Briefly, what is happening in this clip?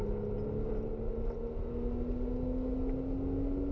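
Porsche Cayman S's 3.4-litre flat-six heard from inside the cabin under hard track driving. The engine note climbs and breaks repeatedly as it accelerates and shifts, over loud road and wind noise.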